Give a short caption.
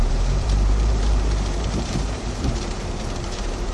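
Rain and traffic heard from inside a car during a thunderstorm.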